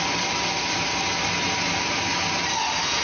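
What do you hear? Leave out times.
Homemade band sawmill running, its band blade ripping lengthwise through a teak log.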